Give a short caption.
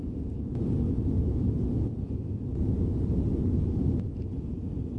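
Steady low rumble of jet engines and rushing air heard inside the passenger cabin of a Canadair regional jet descending on approach.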